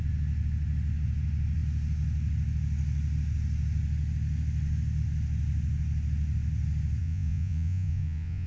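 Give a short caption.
John Deere tractor engine droning steadily, heard from inside its cab while it pulls a grain cart.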